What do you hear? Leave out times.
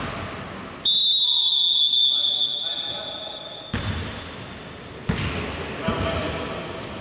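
Basketball bouncing on a hardwood gym floor during play, with players' voices echoing in a large sports hall.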